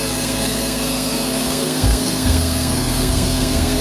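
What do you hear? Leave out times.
Pressure washer running steadily, its motor and pump droning under the hiss of the foam-cannon nozzle spraying a fine mist.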